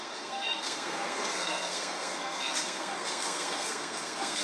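Operating-room patient monitor beeping a short high tone about every two-thirds of a second over a steady rushing background noise, with a few soft clicks and rustles of handling.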